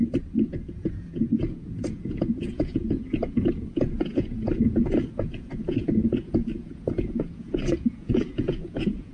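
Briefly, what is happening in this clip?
Hens pecking and scratching right at the microphone: a rapid, irregular run of taps, clicks and scuffs.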